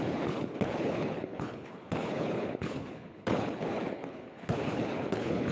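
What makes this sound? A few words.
fireworks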